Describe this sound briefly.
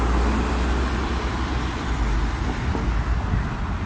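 Road traffic.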